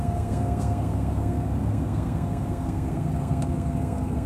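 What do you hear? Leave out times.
Inside a moving tour bus.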